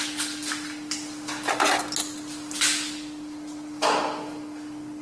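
A series of short metallic clinks and knocks of tools and parts being handled around a metal lathe, the loudest a quick cluster about one and a half seconds in, over a steady low hum.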